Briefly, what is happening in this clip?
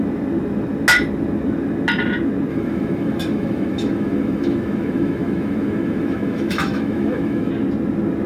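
Hammer blows on hot steel over a Hay Budden anvil.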